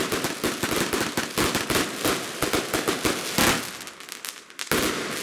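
Vuurwerkmania 'Color Explosions' compound fireworks cake firing: rapid crackling bangs of shots and star bursts, ending in a loud bang just under four seconds in. A final burst of noise follows about five seconds in.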